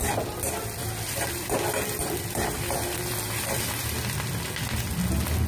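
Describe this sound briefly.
Onions, ginger, garlic and green chillies frying in oil and a spoonful of melting ghee in a metal kadhai, sizzling steadily as a metal spatula stirs them. The spatula scrapes and knocks against the pan.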